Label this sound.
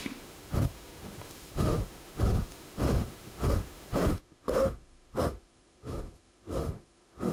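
microphone windscreen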